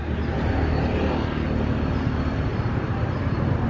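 Street traffic noise: a motor vehicle engine running steadily close by, over the general rumble of the road.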